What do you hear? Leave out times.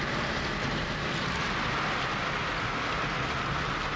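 Heavy rain pelting the roof and windows of a car, heard from inside the cabin, with the car's engine running underneath as a steady low hum.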